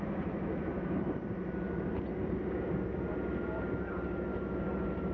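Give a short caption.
Diesel locomotive engine idling steadily.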